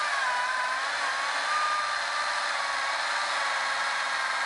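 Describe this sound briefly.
Stihl MSA 220 C battery chainsaw cutting through a log: a steady electric whine from motor and chain, its pitch dipping now and then as the chain bites under load.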